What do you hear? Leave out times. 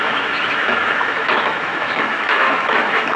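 Boat being refuelled at a marina gas pump: a steady hiss with a handful of sharp knocks and clunks.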